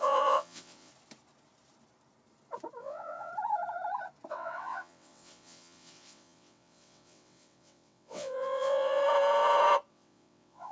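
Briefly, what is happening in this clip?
Chickens in a henhouse calling: a series of about six long, drawn-out calls with quiet gaps between them.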